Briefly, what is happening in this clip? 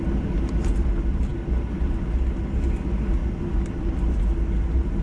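Cabin noise of a jet airliner moving slowly on the ground: a steady low rumble from the engines and rolling airframe, with a faint steady hum above it.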